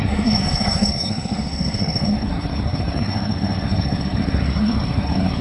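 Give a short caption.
Fire truck's diesel engine idling steadily, a low, even drone.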